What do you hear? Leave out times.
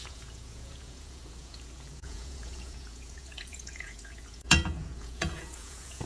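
Donuts deep-frying in canola oil at about 170 °C, the oil sizzling and bubbling steadily around the dough.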